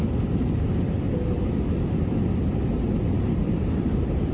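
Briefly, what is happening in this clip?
Jet airliner cabin noise during takeoff and climb: a loud, steady rumble of engines and airflow.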